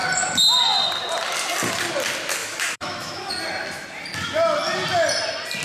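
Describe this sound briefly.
Basketball dribbled on a hardwood gym floor during play, under a steady background of indistinct players' and spectators' voices in a large gym.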